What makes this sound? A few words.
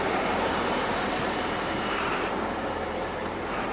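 road traffic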